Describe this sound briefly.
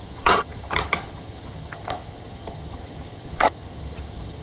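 A metal spoon scraping and tapping against a plastic lunch box as fried rice is spooned in, with scattered clicks of the plastic box and lids.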